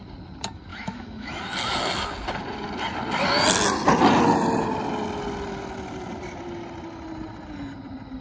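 Traxxas Maxx RC monster truck on 4S brushless power speeding past on wet pavement. The motor whine and tyre hiss rise to a peak about three to four seconds in. After that the whine falls steadily in pitch and fades as the truck moves away.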